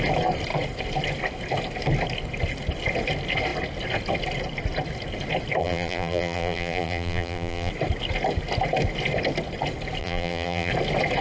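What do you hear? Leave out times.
Water gurgling and splashing along the hull of a racing canoe under way, with irregular splashes from the paddle strokes.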